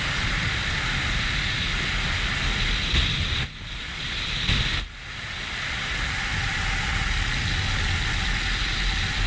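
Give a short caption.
Freefall wind rushing over a helmet-mounted camera's microphone: a loud, steady rush of air with several brief dropouts.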